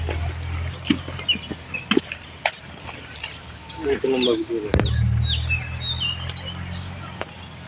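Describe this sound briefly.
Outdoor field ambience: small birds chirping repeatedly.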